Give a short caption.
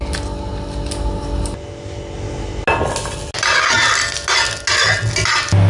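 A few sharp taps and clicks on a kitchen counter.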